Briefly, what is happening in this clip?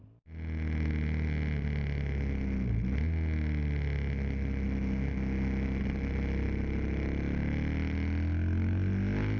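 Onboard sound of a KTM supermoto's single-cylinder four-stroke engine ridden hard: the engine note climbs and drops again and again as the rider accelerates, shifts and rolls off for corners.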